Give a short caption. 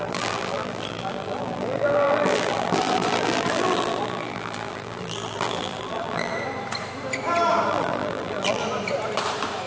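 Badminton rally: rackets striking the shuttlecock in several sharp smacks.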